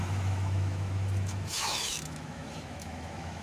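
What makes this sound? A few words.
tape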